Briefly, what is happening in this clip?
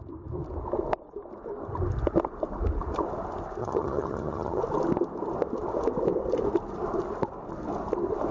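Muffled underwater sound picked up by a camera held below the surface: a steady low hum over sloshing water noise.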